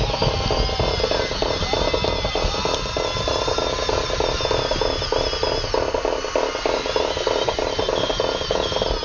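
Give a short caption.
Radio-controlled scale construction machines running on dirt: a steady rapid mechanical rattle from their electric drives and gearing, with high whines that waver up and down as they drive and work.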